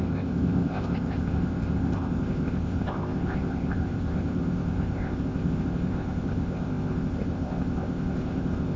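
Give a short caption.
Steady, loud, even low rumble of a Boeing 737-400's CFM56 engines and rushing airflow, heard inside the cabin from a seat over the wing during final approach with the flaps extended.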